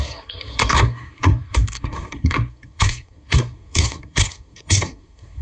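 Sharp plastic clacks from the keycaps of a pink Akko mechanical keyboard, about a dozen in an irregular run of roughly two a second.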